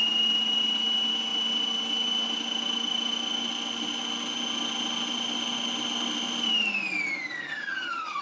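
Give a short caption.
Stand mixer motor starting with a quick rising whine and running steadily as its beater stirs dry flour in the bowl.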